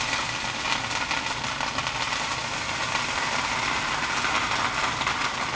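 Margarine-spread bread sizzling steadily in a hot cast-iron sandwich maker, with faint crackles, as the fat melts onto the iron.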